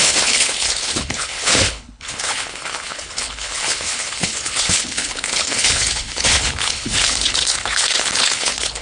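Small sealed plastic bags of diamond-painting drills crinkling as a string of them is handled, with a brief pause just under two seconds in.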